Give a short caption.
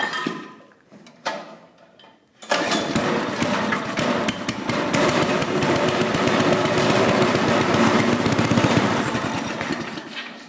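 5 hp Briggs & Stratton single-cylinder flathead go-kart engine, fitted with a Tecumseh carburettor, being started.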